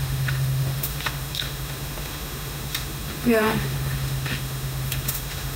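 Chili jelly beans being chewed: faint, scattered crunches, a few a second, from hard, crunchy candy.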